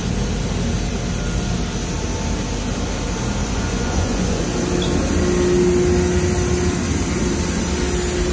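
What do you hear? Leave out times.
B&C industrial washing machine (washer-extractor) in its final high-speed spin with a 300 lb load: a loud, steady whir and hum.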